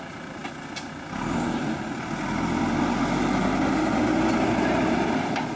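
JCB 3DX backhoe loader's diesel engine running, rising sharply in revs and load about one and a half seconds in, holding high for several seconds, then easing off near the end.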